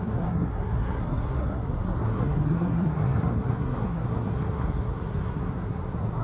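Motorcycle engines running steadily in slow street traffic, heard from on board a moving motorcycle, with road noise around them.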